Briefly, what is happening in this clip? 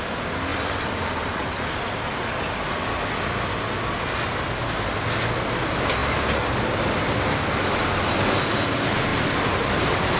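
Street traffic: double-decker buses and cars passing and idling in a queue, their diesel engines running steadily.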